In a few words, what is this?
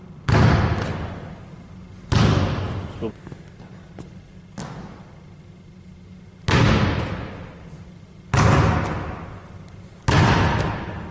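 basketball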